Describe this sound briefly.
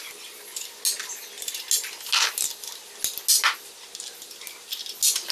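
Oiled shimless valve buckets being picked out of a plastic parts organizer and dropped one by one into the lifter bores of a Toyota 2JZ cylinder head: irregular light metallic clicks and clinks, a few at a time, with plastic rattles from the case.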